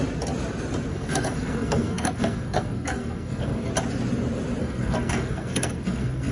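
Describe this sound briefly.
Socket ratchet clicking in uneven spurts, with metallic taps of the wrench and spanner, as a nut on a car's front suspension lower-arm bolt is turned. A steady low hum runs underneath.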